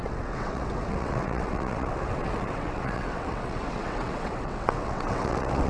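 Small ocean waves breaking and washing up a sandy beach by rocks: a steady rush of surf, with a single short click about four and a half seconds in.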